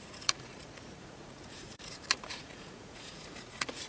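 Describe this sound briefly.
Small hand cutter scoring the top paper face of foam core board along a steel combination square.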